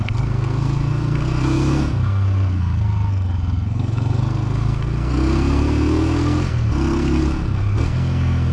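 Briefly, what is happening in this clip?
Honda CG125's single-cylinder four-stroke engine and exhaust running under way, the revs climbing and dropping back several times as the bike accelerates and slows.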